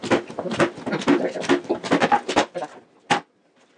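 Plastic water bottle being flipped and knocking down on a wooden table: a quick run of short knocks, about two or three a second, then a pause about three seconds in broken by a single knock.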